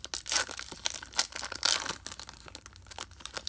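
Foil wrapper of a Topps Chrome baseball card pack being torn open by hand: dense crinkling and crackling, with louder ripping about one second and one and a half seconds in.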